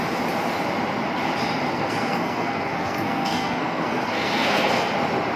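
Steady rushing hiss with a constant hum under it: a teriyaki-basted ribeye steak sizzling over a charcoal robatayaki grill. A louder hiss swells briefly about four and a half seconds in.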